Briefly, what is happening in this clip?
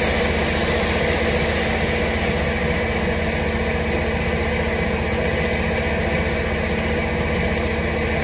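Heavy rain falling steadily, with a constant low hum beneath it.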